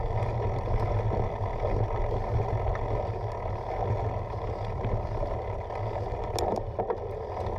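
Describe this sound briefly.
Mountain bike rolling over a dirt forest trail: a steady rumble of tyres and wind on the microphone, with a few sharp clicks and rattles from the bike.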